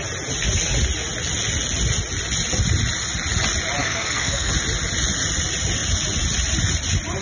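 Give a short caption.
Chicken pieces sizzling on a flat-top griddle.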